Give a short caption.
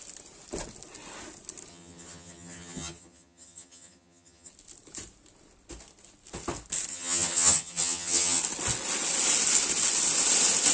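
Black plastic bag crinkling and rustling as it is handled, in two long stretches. Before that come sharp clicks and scrapes from a box cutter slitting packing tape on a cardboard box.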